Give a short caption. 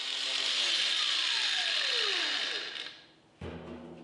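Makita angle grinder with a cutting disc cutting through the wall of a stainless steel barrel with a loud, steady grinding hiss.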